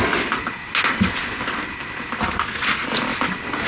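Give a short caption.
Quilt backing fabric and batting being shifted and smoothed by hand: faint rustling and brushing, with a few light clicks and taps scattered through it.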